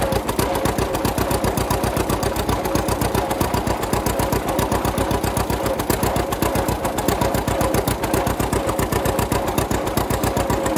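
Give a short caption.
1939 John Deere Model A tractor's two-cylinder engine running steadily, with evenly spaced firing beats.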